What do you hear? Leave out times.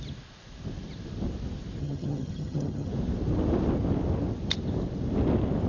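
Wind buffeting the microphone in gusts.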